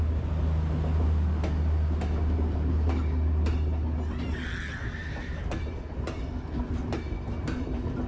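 Passenger trains running side by side, steel wheels clattering over rail joints in an uneven series of sharp clicks. Under them runs a steady low engine drone that drops away about halfway, where a brief hiss sounds.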